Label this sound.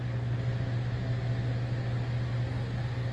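machine hum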